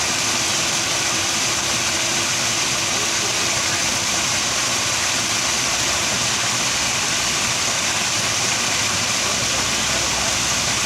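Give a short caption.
Small garden waterfall pouring into a koi pond: a steady, even rush of falling water.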